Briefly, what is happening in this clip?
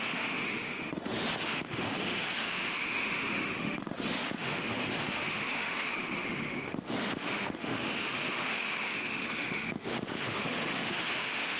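Aerial fireworks display going off continuously: dense bursts and crackling.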